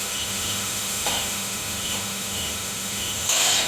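Tomato masala sizzling as it fries in oil in a kadhai while being stirred with a spatula, with one loud scrape of the spatula against the pan near the end. Insects chirp steadily in the background.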